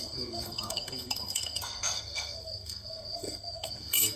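A steady, high-pitched insect trill, with soft scattered clicks and one sharper click near the end as a baby macaque bites and mouths a metal spoon.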